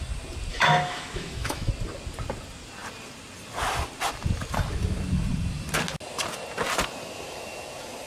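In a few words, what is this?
hammer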